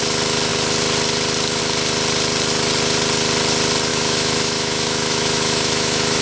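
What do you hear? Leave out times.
Small engine-driven portable water pump running steadily under load, with the thick jet of water from its outlet hose gushing and splashing.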